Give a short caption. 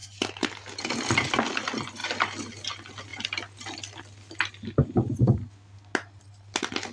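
Blocks of fresh and reformed gym chalk crunching and crumbling as hands squeeze them into powder.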